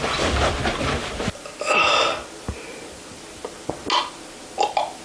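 A short breathy vocal sound, like a gasp or huff, followed by a few scattered light clicks and knocks, the sharpest about four seconds in. A low background rumble cuts off suddenly about one and a half seconds in.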